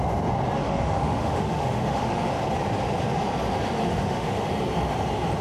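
Keio line electric train running along an underground station platform: a steady rumble of wheels on rails with a faint whine over it.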